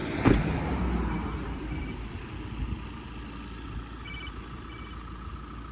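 Ford Transit cab door slammed shut once, about half a second in, over a steady low rumble.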